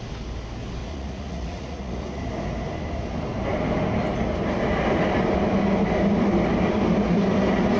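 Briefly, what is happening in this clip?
Toei Shinjuku Line subway train running between stations, heard from inside the car.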